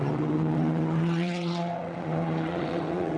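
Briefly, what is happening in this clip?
Ferrari sports cars driving past one after another in slow traffic, their engines revving up and falling back without a break.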